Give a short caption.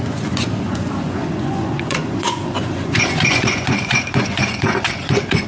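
Stone pestle pounding green chillies and garlic in a stone mortar.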